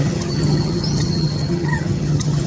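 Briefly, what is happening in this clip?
Forest ambience: a steady low hum under thin, high-pitched animal calls.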